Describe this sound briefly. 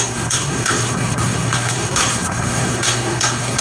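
Two metal spatulas scraping and clacking irregularly on a flat-top griddle as stir-fry is tossed and turned, over a steady sizzle of frying food and a low hum.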